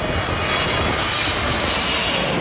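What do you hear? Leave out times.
Boeing 777 airliner's twin jet engines passing low overhead on landing approach.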